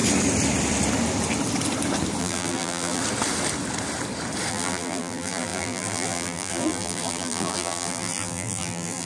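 Pugs paddling and splashing through shallow floodwater, a steady sloshing of water, with a few brief louder moments near the end.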